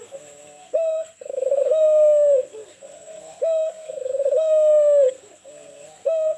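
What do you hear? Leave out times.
White (albino) Barbary dove cooing over and over.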